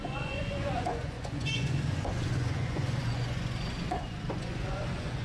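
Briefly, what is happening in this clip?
Meat cleaver chopping chicken on a wooden block.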